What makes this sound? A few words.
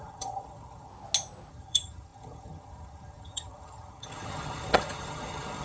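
charcoal iron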